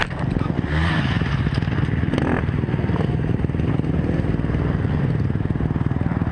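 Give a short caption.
Motocross dirt bike engines running hard, heard from on-board cameras.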